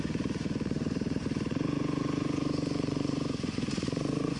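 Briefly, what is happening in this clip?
Yamaha WR450F dirt bike's single-cylinder four-stroke engine running on the move, its note rising and falling with the throttle.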